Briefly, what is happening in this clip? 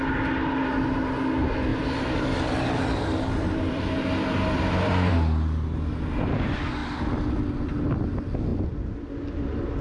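Motorbike running at steady road speed with continuous wind and road noise.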